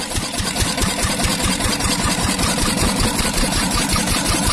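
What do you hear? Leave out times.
Kirloskar single-cylinder diesel engine running with an even, rhythmic knock.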